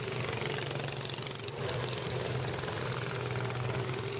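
Small engines of several mini trucks and carts running steadily as they drive past one after another.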